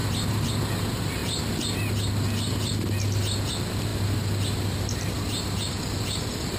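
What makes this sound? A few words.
ambience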